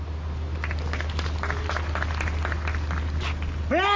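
A drill commander's shouted word of command, drawn out into one long call that rises at the start and then holds steady. It begins near the end, after a few faint light clicks.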